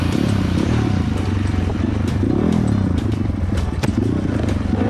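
Dirt bike engine running, its revs rising and falling as it is ridden, with scattered sharp knocks and clatter.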